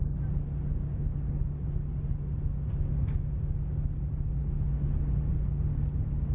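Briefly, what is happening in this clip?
Steady low drone of a ship's engines, with a constant hum and wind rumbling on the microphone.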